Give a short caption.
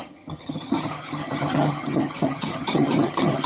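Wire balloon whisk stirring a flour mixture in a stainless steel bowl, its wires scraping and clinking against the metal in a continuous rhythmic clatter that stops briefly a few times.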